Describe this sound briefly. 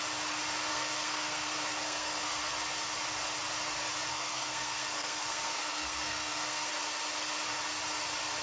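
Mechanical paint mixer motor running steadily while catalyst is slowly stirred into primer. It makes a constant motor whine with hiss that does not change.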